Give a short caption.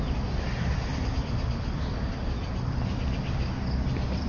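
Insects making a steady, high-pitched drone, with a few scattered footsteps and clicks over a low background rumble.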